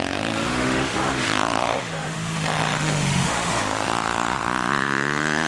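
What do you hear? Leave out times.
Motocross dirt bike engines racing on a snow track, several machines at once. They rev up and drop back over and over through corners and gear changes, with the pitch rising and falling as bikes pass.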